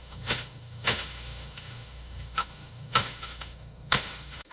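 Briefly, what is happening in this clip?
A steady, high-pitched insect chorus.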